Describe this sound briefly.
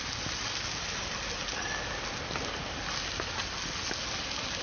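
Wood fire crackling under a hot stone slab as shrimp sizzle on it, a steady hiss with scattered sharp pops.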